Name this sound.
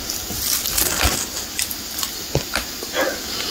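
clicks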